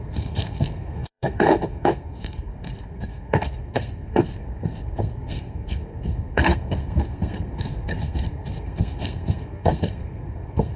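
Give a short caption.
Stone pestle pounding and grinding ingredients in a stone mortar: irregular sharp knocks of stone on stone, sometimes in quick runs, with crushing and scraping between strikes.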